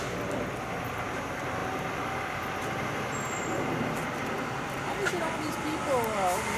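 Steady traffic noise of container trucks running and passing at a port terminal, with faint voices in the second half.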